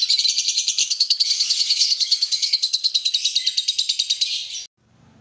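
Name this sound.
lovebird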